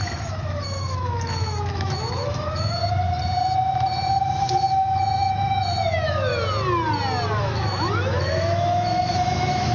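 A siren wailing in long slow sweeps, falling, rising and holding at the top before falling again, over a steady low engine hum, with a light ticking about twice a second.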